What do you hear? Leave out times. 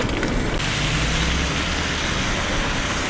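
Electric moped's tyres hissing on wet pavement as it rides.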